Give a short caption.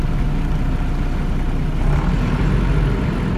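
MAN 14.240 Alexander Dennis Enviro200 bus's six-cylinder diesel engine running, heard from inside the passenger saloon.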